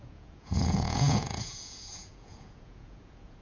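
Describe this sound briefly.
A person snoring loud and regularly in sleep.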